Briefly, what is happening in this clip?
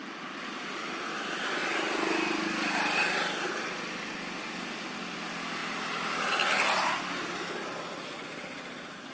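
Passing road traffic.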